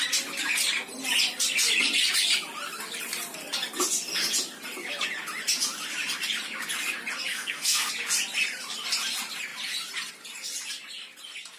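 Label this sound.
budgerigar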